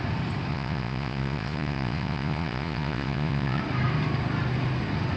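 Steady low rumble under a faint even hiss, swelling slightly in the middle.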